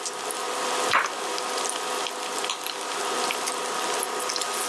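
Fat sizzling and crackling in a hot heavy-bottomed fry pan as a pan sauce is started, with one sharp knock about a second in and a faint steady hum underneath.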